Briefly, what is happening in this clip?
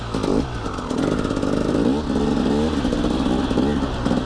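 Enduro dirt bike engine being ridden off-road, its pitch rising and falling continuously as the throttle is worked.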